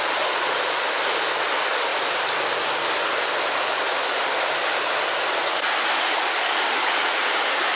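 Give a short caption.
Insects calling outdoors over a steady rushing background.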